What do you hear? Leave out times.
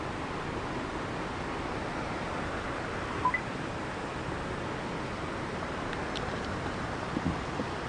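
Steady outdoor background noise at a fishing pond, an even rushing hiss.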